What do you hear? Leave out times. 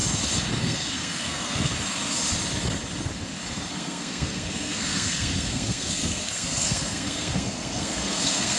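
Airbus H145 helicopter's twin turboshaft engines running on the ground: a steady turbine rush over a low rumble, with the high hiss swelling several times.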